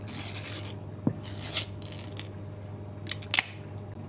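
Ring-pull lid being peeled back off a tin of Spam: a series of sharp metallic clicks and scrapes, the loudest near the end.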